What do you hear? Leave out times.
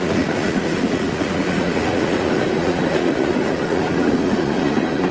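Freight train cars rolling past at speed: a loud, steady rumble of steel wheels on rail, with the clicking of wheels passing over rail joints. The cars are tank cars and centerbeam flatcars of a manifest freight train.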